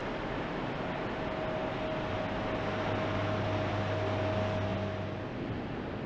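Car plant machinery running: steady broad noise, with a higher steady whine from about a second in and a low hum from about two and a half seconds in, both stopping about five and a half seconds in.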